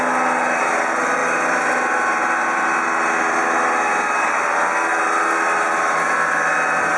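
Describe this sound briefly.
Deckel FP2NC milling machine running a 2-inch indexable insert face mill through 6061 aluminum, a 0.200-inch-deep cut at 1200 RPM and 21 inches per minute feed: a steady, loud machining drone of several tones over a hiss.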